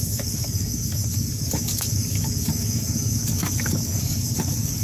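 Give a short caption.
Scattered taps, knocks and wet slaps as small fish and shrimp are picked by hand off a wet wooden boat deck.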